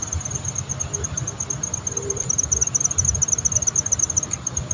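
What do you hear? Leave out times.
Insect chorus: a steady high-pitched whine.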